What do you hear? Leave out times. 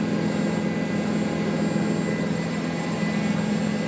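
Helicopter in flight, heard from inside the cabin: a loud, steady drone of engine and rotor with a constant low hum.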